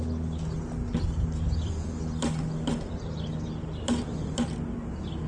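Four sharp knocks in two pairs, each pair about half a second apart, over a steady low hum.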